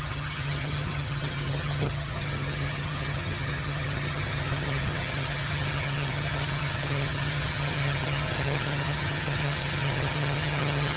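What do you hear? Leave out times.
Komatsu D20P bulldozer's diesel engine running steadily.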